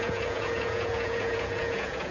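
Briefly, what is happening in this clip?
Metal lathe running, turning a welded-up truck hub spindle.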